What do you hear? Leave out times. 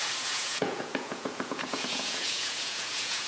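Wadded paper towel rubbed back and forth over coffee-dyed leather on a wooden tabletop, in quick repeated scratchy strokes.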